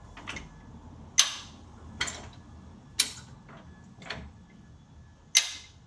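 48-inch farm jack being pumped to lift the rear of a loaded truck: a series of sharp metal clacks, about one a second, as the jack's climbing pins catch in the holes of its steel standard on each stroke of the handle. Three of the clacks, at about one, three and five seconds in, are clearly louder than the rest.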